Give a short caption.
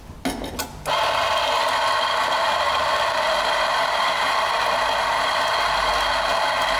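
ECM C-Manuale 54 flat-burr coffee grinder running, grinding espresso straight into a portafilter at a setting one step finer.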